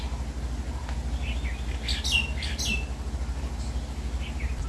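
Small birds chirping: short, quick downward-sliding chirps scattered throughout, with two louder ones between two and three seconds in, over a steady low hum.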